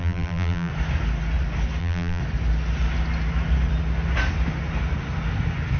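Freight train of covered hopper cars rolling past: a steady low rumble of steel wheels on rail, with one sharp click about four and a half seconds in.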